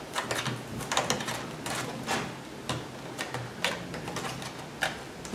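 Light scattered clicks and rustling of hands handling and nudging a Depron foam pedestal taped onto a model plane's wing.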